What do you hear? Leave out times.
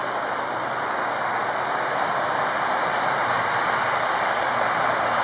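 Volvo articulated dump trucks running on a dirt haul road at a distance.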